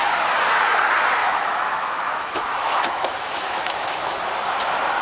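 Highway traffic passing: a steady rush of tyre and engine noise that swells and eases, picked up by a police body-camera microphone, with a few light clicks.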